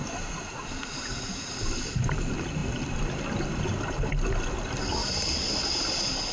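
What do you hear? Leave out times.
Underwater sound of a scuba dive recorded through a GoPro housing: a steady muffled water noise.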